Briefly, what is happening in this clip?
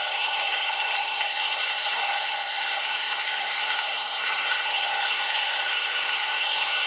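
Band saw cutting a glued-up wooden panel along a curved line: a steady running noise from the blade and the cut, with steady tones from the machine.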